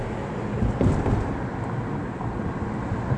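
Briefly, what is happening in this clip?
Steady road and engine noise heard inside a moving car.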